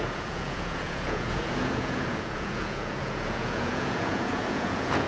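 Construction-site machinery noise: a steady mechanical rumble and clatter of heavy equipment, with a few sharp knocks, the sharpest about five seconds in.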